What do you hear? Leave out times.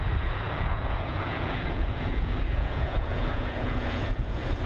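Airbus A319-112 airliner's CFM56 turbofan engines on landing: a steady jet whine with a thin high tone that bends slightly upward.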